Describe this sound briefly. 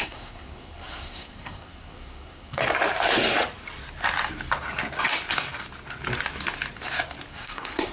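Rustling and crinkling of packaging being handled: paper, a cardboard box sleeve sliding off its inner box, and small plastic accessory bags, in irregular bursts with short pauses between.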